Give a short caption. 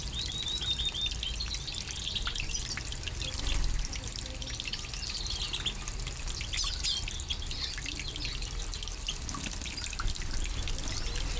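Water spraying steadily into an aviary and pattering onto the ground and plants, while European goldfinches twitter and chirp.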